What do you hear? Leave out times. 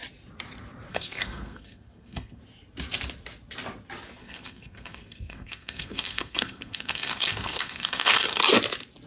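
Foil wrapper of a Magic.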